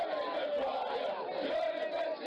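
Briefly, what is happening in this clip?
A crowd of England football fans chanting and singing together, loudly, many men's voices carrying one wavering tune.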